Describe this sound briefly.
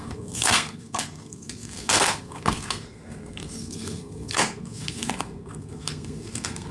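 Cardboard mailer and newspaper wrapping being torn open and crumpled by hand.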